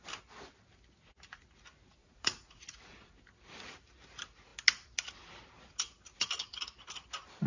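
Light metal clicks and scrapes of a pick working the pad retaining wire out of a Toyota Tacoma front brake caliper, with several sharp ticks in the second half. A short, low vocal sound near the end.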